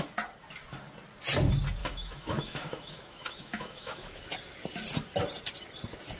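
Banana bunches being handled and set down: scattered knocks and rustles, with a heavier thud about one and a half seconds in and a sharp click past the five-second mark.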